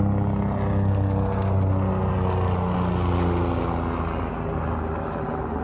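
A motor vehicle's engine running close by, its pitch falling slowly and its sound fading gradually as it slows or moves away.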